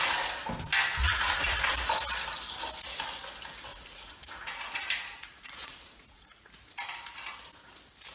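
Hand chain hoist being hauled, its chain clinking, while copper stator windings scrape and rustle as they are dragged up out of the steel stator housing. Loudest at the start, then fading, with a few sharp clinks later on.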